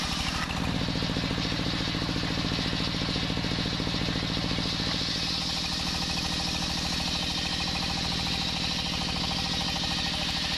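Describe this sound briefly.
Homemade belt-driven circular saw bench ripping a jackfruit-wood plank lengthwise: a steady engine-driven drone with the blade's high hissing cut.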